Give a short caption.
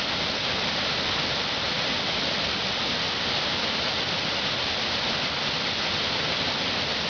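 The Mumlava waterfall rushing steadily as a heavy flow of water pours over granite steps and churns in the pools below.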